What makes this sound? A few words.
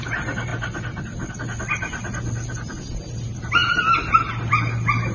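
dog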